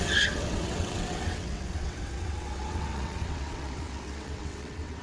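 Go-kart engine passing close by and then fading as the kart drives away, with a faint engine whine that rises and falls further off.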